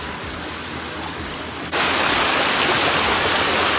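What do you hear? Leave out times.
River water rushing over rocks in a steady wash.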